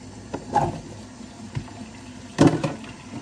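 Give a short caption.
Kitchen tap running as potatoes are rinsed in the sink.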